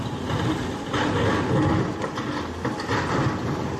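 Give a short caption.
Heavy diesel tipper truck loaded with rock, its engine running as it creeps over rough quarry ground, with irregular rattles and knocks from the truck and its load.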